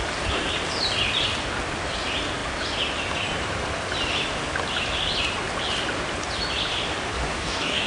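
Small woodland stream babbling over rocks, a steady rush of water. A bird calls over it with short high notes, about two a second.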